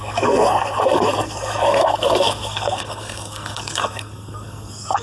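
Shallow lake water sloshing and splashing faintly and unevenly as someone wades and works a cast net in it, over a low steady hum.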